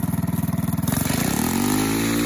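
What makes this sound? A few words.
go-kart engine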